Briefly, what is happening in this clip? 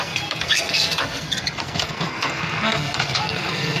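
Workshop noise: a motor-vehicle engine running with a steady hum that swells and fades, sharp metallic clicks and clinks of tools on the suspension, and people talking.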